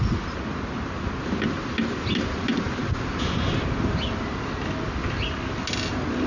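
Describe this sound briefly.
Small sharp clicks and clinks of a screwdriver and metal hardware on the opened casing of a battery charger.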